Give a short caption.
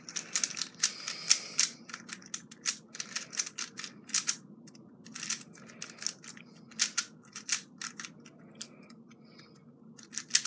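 Rubik's cube being turned quickly by hand during a solve: rapid plastic clicking and clacking of the layers, in bursts of quick turns separated by short pauses.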